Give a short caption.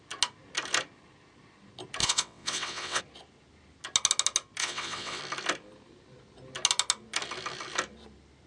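Rotary dial of a plastic 'Nikola Tesla' automatic telephone, dialled by hand digit after digit: each turn of the dial gives a short run of rapid mechanical clicks, with brief pauses between digits.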